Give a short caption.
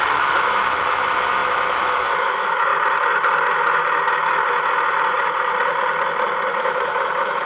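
Volkswagen engine running steadily at a constant speed.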